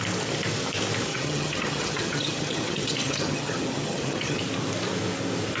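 Oil sizzling in a frying pan around breaded turkey breast pieces that are shallow-frying, a steady hiss with scattered crackles and pops.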